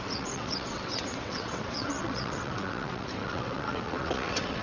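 Small bird chirping: a quick run of short, high-pitched chirps, several a second, which stops about halfway through.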